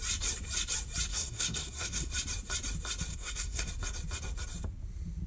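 A smooth flat file rasping across the side of a wooden model saw tooth in rapid, even strokes, stopping about four and a half seconds in.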